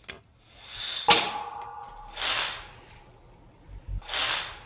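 A water drop falls into water about a second in, making one sharp plink that leaves a ringing tone. Two soft hissing whooshes swell and fade after it.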